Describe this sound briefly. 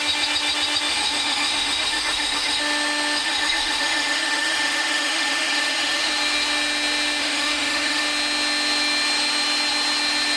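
Router spindle of a home-built CNC machine running steadily at high speed while its bit drills and mills into a compact laminate panel.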